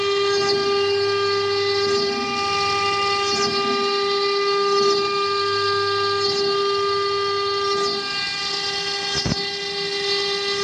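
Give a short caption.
CNC router spindle running at high speed while it engraves letters into a board.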